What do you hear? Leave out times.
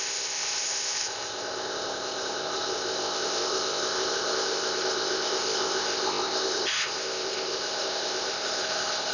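CNC-converted 9x20 benchtop metal lathe running a programmed cut on a bearing adapter.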